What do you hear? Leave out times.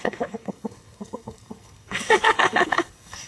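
Chickens clucking in quick runs of short notes.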